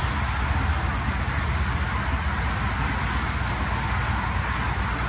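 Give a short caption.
Insects: a steady high-pitched buzz.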